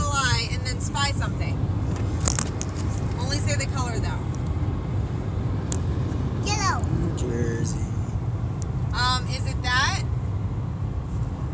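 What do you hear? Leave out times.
Steady low road and engine rumble inside a car cabin at highway speed.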